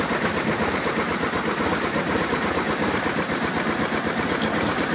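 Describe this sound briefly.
BMW R1100 RT's 1085 cc boxer twin idling steadily, a fast even mechanical beat with no change in revs. The engine has some 123,000 miles on it.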